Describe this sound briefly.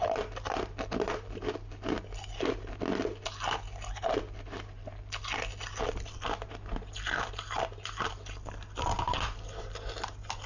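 Hard ice being bitten and chewed close to the microphone: a steady run of sharp crunches and cracks at irregular intervals.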